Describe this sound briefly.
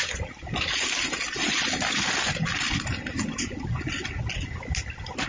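Dry leaves rustling and sticks clicking and snapping as a small fire is laid by hand, with a stream trickling underneath.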